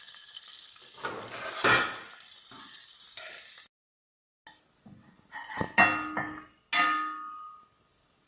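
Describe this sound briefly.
Small chopped pieces sizzling in hot oil in a stainless steel pan while a spoon stirs them, clinking and scraping against the metal.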